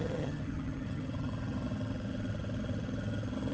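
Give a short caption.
Motorcycle V-twin engine heard on board while riding, over steady wind noise. Its pitch climbs under throttle and drops back several times.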